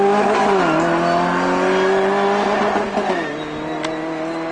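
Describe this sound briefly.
Maruti Suzuki Gypsy rally cars' four-cylinder petrol engines revving hard, the pitch climbing and dropping with each gear change and lift of the throttle.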